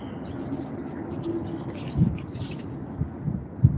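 A few dull low thumps over steady low background noise, with one louder about two seconds in and the loudest near the end.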